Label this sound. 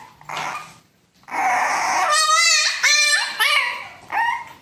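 dog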